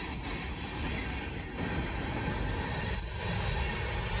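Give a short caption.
Herzog ballast hopper cars of a CSX freight train rolling past: a steady low rumble of steel wheels on the rails.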